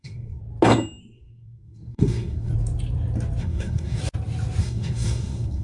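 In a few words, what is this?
cleaver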